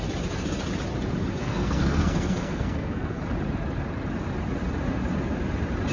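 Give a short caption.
Tractor assembly-plant floor noise.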